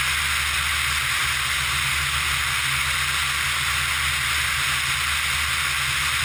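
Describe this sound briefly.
Steady in-flight noise of a Pipistrel Virus ultralight, picked up by a camera mounted outside on its tail: a loud hiss of rushing air over a low, even drone from the engine and propeller.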